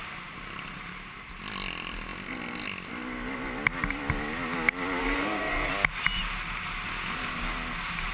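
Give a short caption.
Dirt bike engine under hard acceleration, its pitch climbing and dropping again and again as the rider works through the gears.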